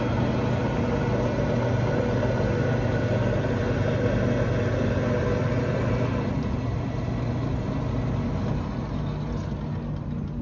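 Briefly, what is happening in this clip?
Lathe single-point cutting an Acme thread under flood coolant, with the cut and the coolant pouring onto the screw.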